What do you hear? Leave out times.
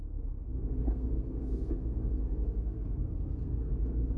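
Car on the move: a steady low rumble of engine and road noise.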